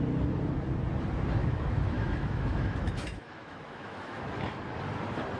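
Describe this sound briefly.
Street traffic.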